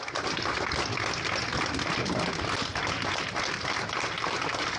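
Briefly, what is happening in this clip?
Audience applauding in a standing ovation, many hands clapping in a dense, steady patter.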